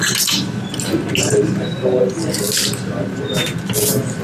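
Close-up wet slurping, sucking and lip smacks of someone eating crab meat out of a crab leg, with a few short sharp clicks scattered through.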